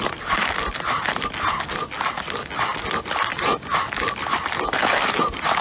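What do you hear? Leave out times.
Snow crunching faintly and irregularly under a man doing push-ups, with scattered small clicks and a faint steady tone underneath.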